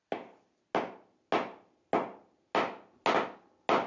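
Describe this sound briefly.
A hand tool worked in strokes across the willow of a cricket bat.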